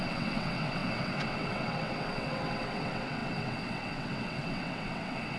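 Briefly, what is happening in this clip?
Rockwell B-1B Lancer's four General Electric F101 turbofans running at taxi power: a steady jet rush with a thin, high whine over it.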